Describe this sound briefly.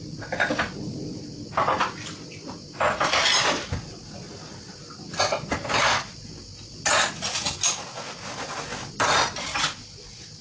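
Dishes and cutlery clinking and clattering as they are washed by hand in a kitchen sink.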